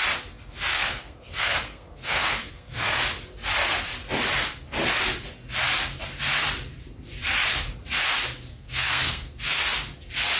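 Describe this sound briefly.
Broom sweeping a carpet.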